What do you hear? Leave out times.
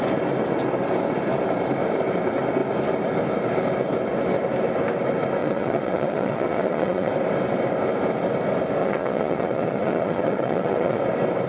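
Propane gas forge's venturi burner running, a steady, unbroken rushing noise.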